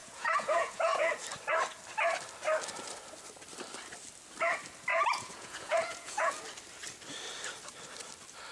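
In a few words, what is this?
dog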